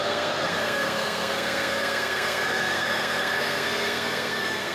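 Rollback tow truck's engine running with its hydraulics working to tilt the flatbed: a steady engine drone with a whine over it, dropping away near the end.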